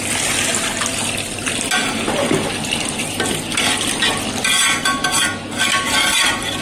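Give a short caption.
Metal ladle stirring and scraping against the sides of an aluminium cooking pot of chicken and water broth, over a steady sizzle.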